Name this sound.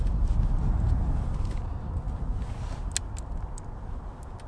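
hive frame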